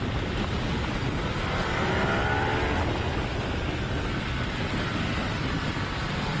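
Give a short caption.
Yamaha XSR900's inline three-cylinder engine accelerating hard out of bends several times. Its pitch climbs, drops back and climbs again in steps as it goes up through the gears, between stretches of steadier running, with wind rush underneath.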